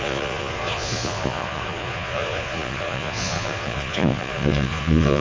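Pickup truck engine idling steadily, with a sharp thump about three and a half seconds in, the loudest sound, followed by a few brief low knocks.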